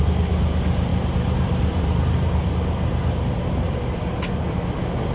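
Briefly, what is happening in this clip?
Steady low engine drone with a faint hum above it, holding an even loudness.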